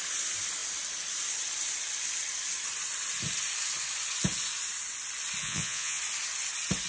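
Salmon fillets sizzling in hot oil, butter and lemon juice in a stainless steel sauté pan: a steady frying hiss. Four soft low knocks come in the second half, about a second apart.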